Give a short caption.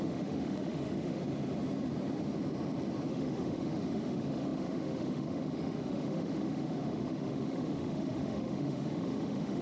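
Steady cabin noise of a Boeing 757-28A in flight, heard from a seat over the wing: the even, deep drone of its Rolls-Royce RB211 engines and the airflow past the fuselage.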